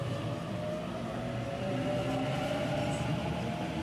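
Sydney Trains double-deck electric train passing close by at low speed: a steady rumble of wheels on rail under a whine from its traction motors that rises slightly in pitch.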